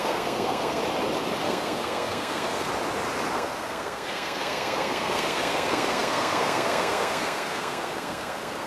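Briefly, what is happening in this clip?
Small sea waves breaking and washing up a sandy beach.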